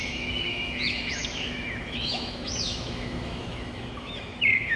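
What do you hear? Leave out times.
Birds chirping and singing.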